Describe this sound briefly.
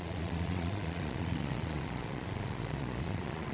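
City road traffic heard from a moving vehicle.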